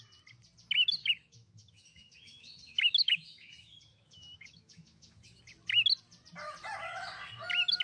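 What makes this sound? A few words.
songbird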